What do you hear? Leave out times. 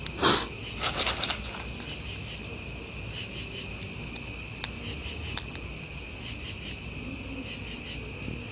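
Crickets chirping in a steady high chorus.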